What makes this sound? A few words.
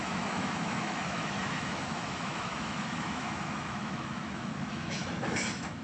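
electric locomotive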